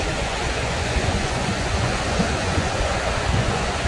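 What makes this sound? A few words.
ocean waves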